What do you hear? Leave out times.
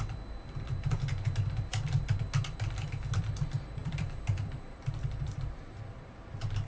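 Typing on a computer keyboard: fast runs of key clicks, broken by a few brief pauses.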